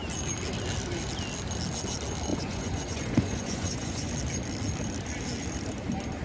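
Steady low rumble and hiss of outdoor background noise, with a single sharp click a little over three seconds in.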